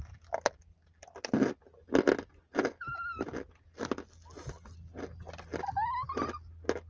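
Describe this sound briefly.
Crunching and chewing of hard chunks of cornstarch eaten by the mouthful, a rapid run of crisp crunches. A small dog whines now and then.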